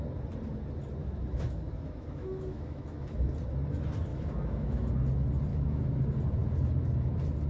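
Scania L94UA articulated diesel bus heard from on board while underway: steady engine drone with light rattles from the body. The engine grows louder from about four and a half seconds in, and there is a single thump about three seconds in.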